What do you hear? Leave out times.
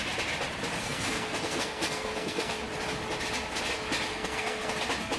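Train running at speed, heard from the open doorway of an LHB coach: steady rumble and clickety-clack of the wheels over the rails.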